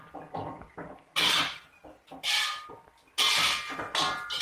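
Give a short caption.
Metal slotted spatula scraping and clanking against a wok while chicken in sauce is stirred.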